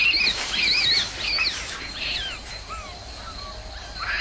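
Birds singing: quick, repeated wavering whistled phrases, fainter after about two seconds, with a rising call near the end.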